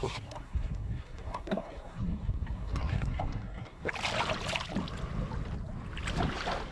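A hooked striped bass splashing at the surface beside a kayak as a hand reaches into the water for it, in bursts strongest about halfway through and again near the end, over steady wind rumble on the microphone.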